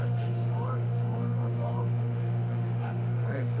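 Small motorboat's engine running steadily underway, a constant low hum. Several short rising-and-falling vocal calls sound over it in the first half and again near the end.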